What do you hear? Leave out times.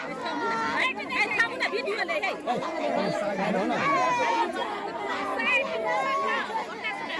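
Several women crying and lamenting in grief, their drawn-out wailing voices overlapping with the chatter of a gathered crowd.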